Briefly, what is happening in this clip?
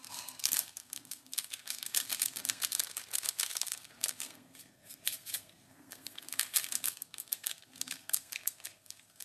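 Crinkling and rapid irregular clicking of a plastic spice packet being handled and shaken as meat masala is sprinkled into a pan of curry, coming in bursts.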